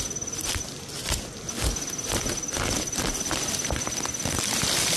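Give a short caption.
An insect's steady high trill, breaking off briefly a few times, under scattered rustling, snapping and knocking from someone moving and working among plants.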